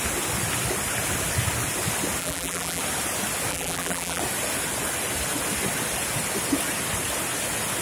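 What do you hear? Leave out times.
Small rocky mountain stream cascading over boulders and stones, a steady rush of splashing water.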